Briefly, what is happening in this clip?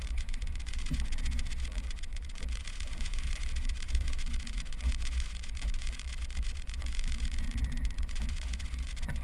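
Inflatable rescue boat under way on its outboard motor, with a steady low wind rumble on the microphone and a hiss of water along the hull.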